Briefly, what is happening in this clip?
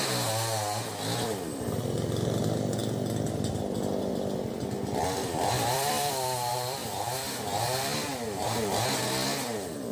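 Two-stroke chainsaw with a freshly sharpened chain, its depth gauges ground down, running under load as it cuts wood. Its pitch wavers up and down as the chain bites.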